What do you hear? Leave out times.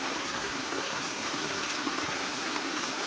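Water pouring and churning through the sluice of a concrete irrigation channel (seguia), a steady, even rush of falling water.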